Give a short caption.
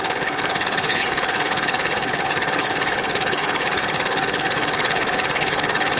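A steady, unchanging machine-like hum with a constant tone over an even hiss.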